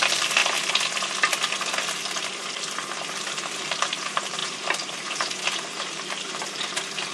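Diced onions sizzling steadily in hot oil in a non-stick wok as they are scraped in off a plate with a wooden spatula, with scattered clicks and taps of the spatula.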